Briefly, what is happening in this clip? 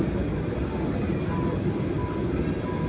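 Steady low rumble inside the cabin of a Boeing 737-800 taxiing after landing, its CFM56 engines at idle.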